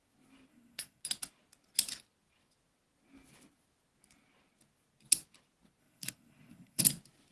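Sharp metallic clicks and clinks of the small steel parts of a miquelet flintlock lock being handled and fitted together by hand: a quick cluster of clicks about one and a half seconds in, then single clicks spread through the second half, the loudest near the end.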